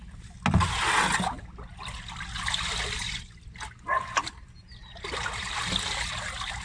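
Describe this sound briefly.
Wooden stick stirring a tub of steeping nettle fertiliser: the liquid sloshes and trickles in three spells as the soggy plant matter is churned and lifted.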